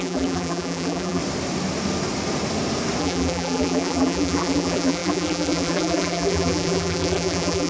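MTR M-Train electric multiple unit heard from inside the car as it pulls away from a station: the traction motors' whine climbs in pitch as the train picks up speed, over the steady rumble of the car, growing slowly louder.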